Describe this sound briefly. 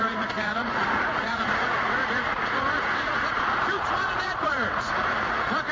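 Arena crowd noise with a commentator's voice in an off-air TV broadcast recording.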